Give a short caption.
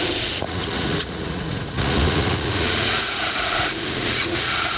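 Grizzly G0513 17-inch bandsaw running with its blade ripping lengthwise through a small log as it is pushed into the cut.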